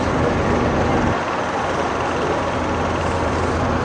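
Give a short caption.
A river cruise boat's engine running steadily under way, heard from inside the cabin, its low hum swelling and easing a few times.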